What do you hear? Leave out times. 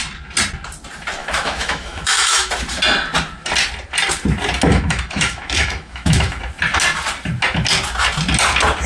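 Perforated steel hanging bracket of a SafeRack overhead garage rack clanking and rattling as it is worked into a new hole on the ceiling rail.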